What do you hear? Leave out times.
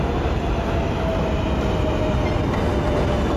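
R188 subway train running into the station: a steady rumble of wheels on the track, growing slightly louder.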